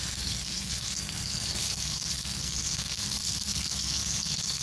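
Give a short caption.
Sliced onions sizzling in hot oil in a steel karahi over a wood fire: a steady crackling hiss full of tiny pops, with a low rumble underneath.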